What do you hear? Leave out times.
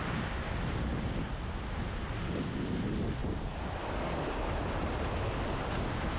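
Ocean surf washing and breaking against a rocky ledge, with wind buffeting the microphone.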